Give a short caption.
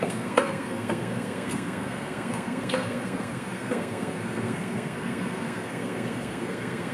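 Wok on the stove with rice frying in it: a steady low rumbling noise.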